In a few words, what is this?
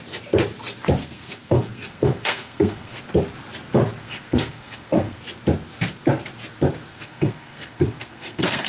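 breathing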